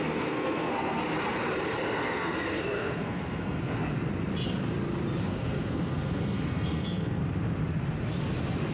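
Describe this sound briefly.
KRL Commuter Line electric train passing close by.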